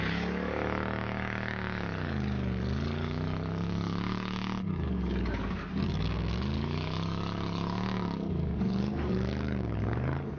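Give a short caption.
Nissan Q45's VH45DE V8 engine revving up and falling back over and over as the car drifts on dirt.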